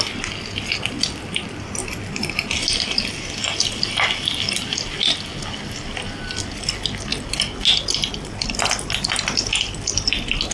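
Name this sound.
fork and bowl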